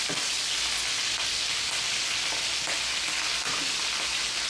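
Marinated chicken pieces sizzling in hot oil in a metal kadhai while being browned, with the steel ladle clicking and scraping against the pan a few times as they are stirred.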